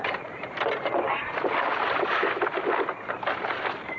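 Paper bag rustling and crinkling irregularly as food is got out of it.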